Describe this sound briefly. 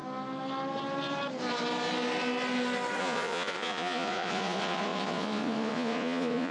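A Porsche 911 race car's engine accelerating hard past.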